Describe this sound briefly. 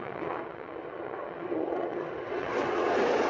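Lockheed F-22 Raptor's twin Pratt & Whitney F119 turbofan jet engines roaring through a display manoeuvre.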